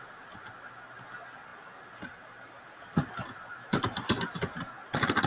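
Computer keyboard typing: faint for the first three seconds, then a few scattered keystrokes, then quick runs of keystrokes from about four seconds in.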